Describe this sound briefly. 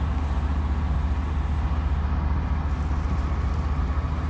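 Hummer H3 driving, heard from inside the cabin: a steady low engine drone with tyre and road noise on a wet road.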